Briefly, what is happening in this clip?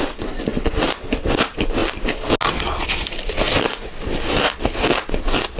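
Close-up crunching of frosty blue ice chunks bitten and chewed in the mouth: a dense, rapid run of crisp crackles and crunches.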